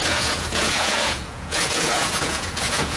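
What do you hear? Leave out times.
Latex 260 twisting balloons rubbing against each other and against the hands as a finished balloon monkey is handled and adjusted: a run of irregular rustling scrapes.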